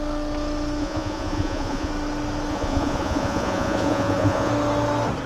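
Tobacco baling press running with a steady mechanical hum while it compresses tobacco into a bale box. A deeper, louder hum joins about three seconds in, and the machine cuts off suddenly near the end.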